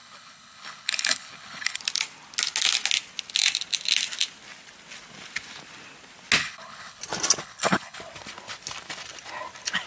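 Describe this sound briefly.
Dry wood being broken off a small tree by hand.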